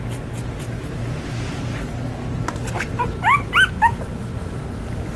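A two-week-old Miniature Schnauzer puppy whimpering: a few short, high squeaks that rise in pitch, bunched together about halfway through, three of them loudest.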